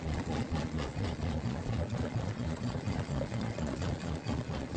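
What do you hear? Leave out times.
Jaw crusher running and crushing stone between its corrugated steel jaw plates, a loud, steady, rhythmic mechanical pounding and grinding.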